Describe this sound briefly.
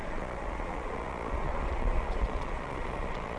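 Road noise heard from inside a moving car: a steady rumble of engine, tyres and wind.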